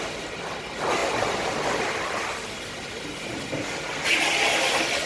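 Steady rushing and hissing of a house fire being doused with water, with two louder hissing surges, one about half a second in and a brighter one near the end.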